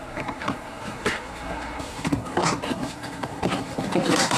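Irregular plastic clicks and knocks, a few early and a denser cluster in the last couple of seconds, as parts are pressed and snapped into a Fiat Ducato's exterior mirror housing.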